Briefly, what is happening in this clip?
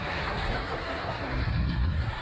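River whitewater rushing and breaking around a kayak in a big rapid, with wind buffeting the microphone in gusts.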